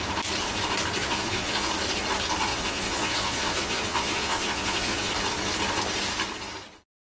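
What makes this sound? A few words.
room noise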